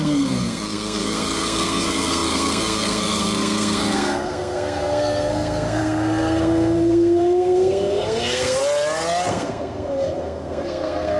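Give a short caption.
Lamborghini Aventador SV's V12 through a Capristo straight-pipe exhaust, loud. It opens with a harsh, noisy roar.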